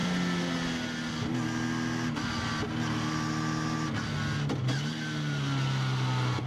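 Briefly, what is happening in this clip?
Westfield open sports car's engine heard from the cockpit on a track lap, its note climbing under acceleration and falling away repeatedly when lifting and braking for corners, over a rush of wind past the open cockpit.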